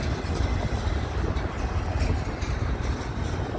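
Double-stack intermodal freight cars rolling past: steel wheels on rail making a steady low rolling noise.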